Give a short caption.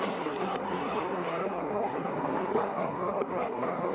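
Budd-built R32 subway car running at speed through a tunnel, heard from inside the front car.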